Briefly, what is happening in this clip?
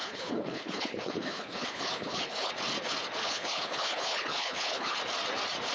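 Antique drag saw, a long reciprocating crosscut blade, sawing through a log with rapid, even back-and-forth rasping strokes.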